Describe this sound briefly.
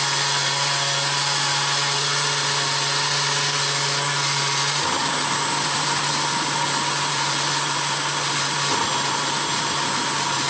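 Oster 6812-001 Core 16-speed blender running steadily.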